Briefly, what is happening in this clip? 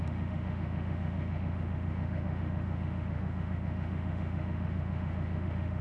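Narrowboat's diesel engine running steadily at low revs as the boat cruises, an even low beat with no change in speed.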